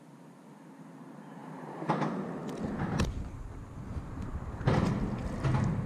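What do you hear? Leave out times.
Knocks and rustling from handling as a bluegill is carried to the water's edge.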